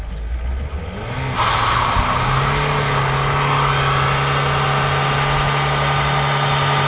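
Car engine idling, then revving up about one and a half seconds in and held at steady high revs while the tyres spin in a burnout, with a loud squealing hiss of burning rubber.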